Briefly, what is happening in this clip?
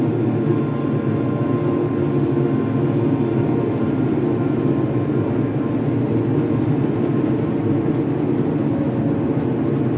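Dark ambient drone: a steady low rumbling wash with faint held tones above it, unchanging throughout.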